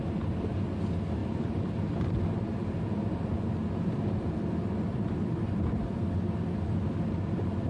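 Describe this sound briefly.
Steady low rumble of a car driving on a wet road, heard from inside the cabin.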